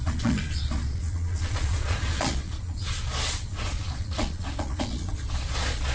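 Scattered light clicks and knocks with one sharp click about two seconds in, over a steady low hum.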